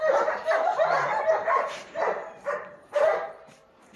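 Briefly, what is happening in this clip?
German shepherd dogs barking over and over in quick succession.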